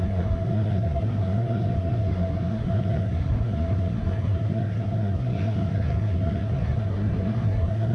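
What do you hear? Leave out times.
Boeing 787-9's GE GEnx-1B turbofan engines during climb-out, heard inside the cabin at a window seat: a steady deep rumble with a constant whine above it.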